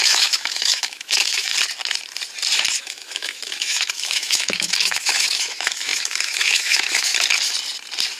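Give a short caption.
Paper collector's checklist and toy packaging crinkling as they are unfolded and handled, in several long stretches with short pauses.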